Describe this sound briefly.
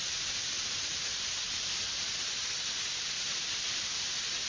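Compressed-air paint spray gun hissing as it sprays.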